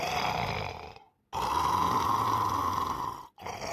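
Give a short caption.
A person imitating loud, exaggerated snoring.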